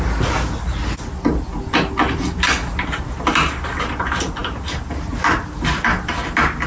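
About ten sharp clicks and taps at irregular spacing, starting about one and a half seconds in, over quiet room tone. They come from a bicycle rear brake caliper and a hex key being handled while the caliper is loosely bolted to the frame.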